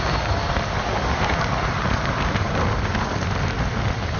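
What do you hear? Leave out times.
Wind buffeting the microphone on a moving motorcycle, a steady rushing rumble mixed with road and traffic noise.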